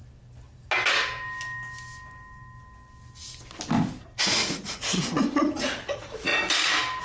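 A single strike on a drinking glass, which rings on with a clear tone for about three seconds. Later come several clatters of tableware and short wordless voice sounds, with another brief ring near the end.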